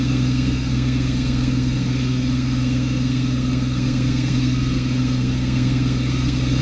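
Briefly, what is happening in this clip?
Cessna 210's six-cylinder piston engine and propeller droning steadily in flight, heard from inside the cabin.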